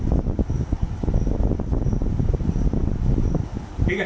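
Steady low rumbling noise of air blowing across the microphone, with faint high ticks recurring at a regular pace, under no speech.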